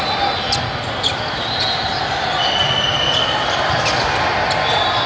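Busy volleyball hall: a steady din from many courts, with short sneaker squeaks on the sport-court floor about halfway through and near the end, and a few sharp smacks of balls being hit.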